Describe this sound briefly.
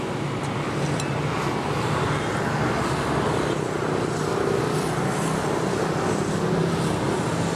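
Steady road traffic noise, with vehicle engines passing close by.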